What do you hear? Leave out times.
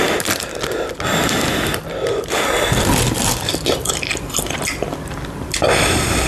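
Close-miked eating sounds: a person chewing and biting sticky rice and green papaya salad (som tam), with many small wet mouth clicks.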